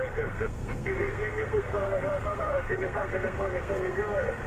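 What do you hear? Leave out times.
Steady engine and tyre drone inside a moving vehicle cruising on a highway, a constant low hum with no change in pace.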